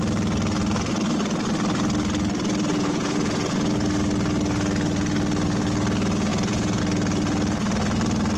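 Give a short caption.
Boat engine running steadily under way, a constant low pitched drone over a steady rushing noise.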